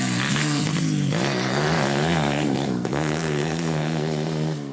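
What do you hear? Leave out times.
Dirt bike engines on a motocross track.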